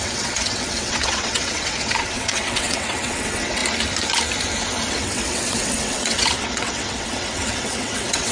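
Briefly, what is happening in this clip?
Lego Great Ball Contraption running: a continuous rattle of small plastic balls rolling and tumbling through motor-driven Lego Technic modules.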